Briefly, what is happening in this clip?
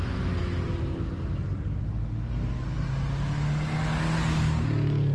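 Cars driving past one after another with engines running.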